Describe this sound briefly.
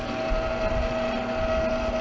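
Small bench metal lathe running and cutting a steel brake rotor hub: a steady machine whine over rumbling motor and gear noise.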